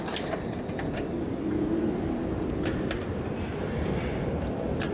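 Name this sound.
handling noise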